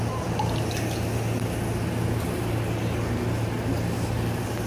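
Water scooped from a metal basin and poured and splashed over a newborn in a baby bath, with a few small knocks, over a steady low hum.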